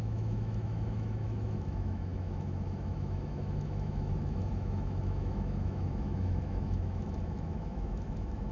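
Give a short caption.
A road vehicle being driven, heard from inside the cabin: a steady low rumble of engine and road noise.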